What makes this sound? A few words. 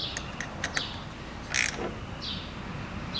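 ratchet wrench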